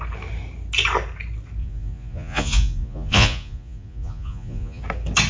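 Wet mouth sounds of eating seafood: a few short smacks and slurps about a second apart, the loudest just over three seconds in.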